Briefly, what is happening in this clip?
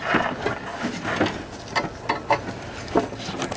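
Steel mower-deck parts clinking and knocking as they are handled: a pulley bolt and belt-keeper bracket worked loose and lifted off an idler pulley.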